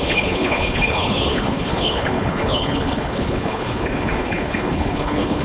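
High, thin bird calls: short chirps and quick down-slurred notes, several in the first three seconds and a run of four quick notes about four seconds in, with steady low tones held underneath.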